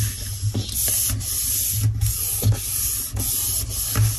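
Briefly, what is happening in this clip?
Hands rubbing and smoothing freshly glued paper onto a paper sheet on a tabletop.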